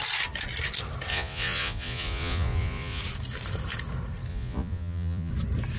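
Scattered clicks, scrapes and rustles of a steel band-type oil filter wrench being handled and worked on a spin-on oil filter. The clicks are busiest in the first couple of seconds and thin out after about four seconds.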